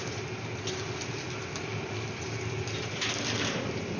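Cut leafy branches rustling as they are handled, briefly about a second in and more strongly about three seconds in, over a steady low hum.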